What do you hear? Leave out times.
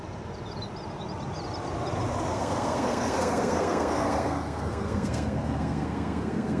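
A vehicle passing close by.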